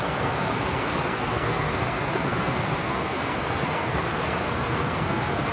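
Small rocky stream running over a little waterfall: a steady, even rush of water.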